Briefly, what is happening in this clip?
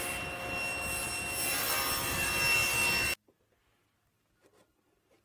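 Table saw ripping a thin plywood panel along the fence: a steady whine from the blade with the noise of the cut.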